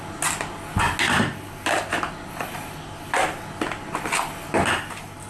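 A series of short, sharp clicks and light knocks: plastic seasoning containers and their lids being handled and set down on a tabletop.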